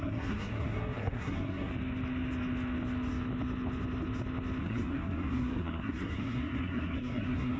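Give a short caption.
BMW G310 R's single-cylinder engine running steadily at highway cruising speed.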